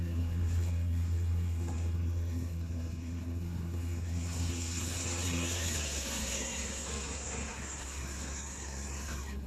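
Steady low engine drone that drops in pitch about six seconds in, joined by a hissing rush from about four and a half seconds until shortly before the end.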